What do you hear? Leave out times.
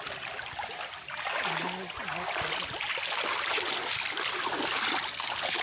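Water splashing and sloshing as people wade through shallow muddy water, pushing a heap of leafy water plants along.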